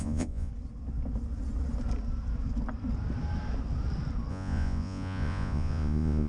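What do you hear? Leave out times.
Steady low rumble of wind buffeting the microphone of a camera riding on a moving bicycle, mixed with the drone of tyres on rough, cracked asphalt.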